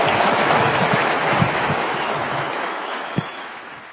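Audience applauding, the clapping slowly dying away toward the end, with a single low knock about three and a half seconds in.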